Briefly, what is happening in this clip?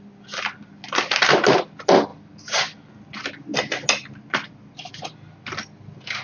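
Clear plastic parts bags crinkling and rustling in many short, irregular crackles as they are handled.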